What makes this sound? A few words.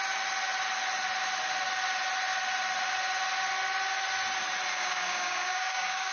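power tool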